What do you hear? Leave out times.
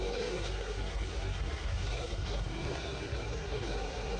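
Onboard sound of an RC drift car sliding and rolling across a tiled hall floor: a steady low rumble and hiss from its wheels and drivetrain, with a few short rising-and-falling tones.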